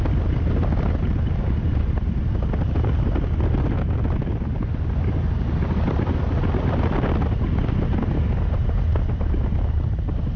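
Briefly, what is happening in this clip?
Steady drone of a light airplane's engine and propeller heard inside the cabin, a constant low hum under a wash of wind noise as the plane climbs.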